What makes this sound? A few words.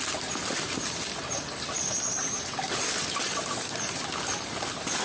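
stream water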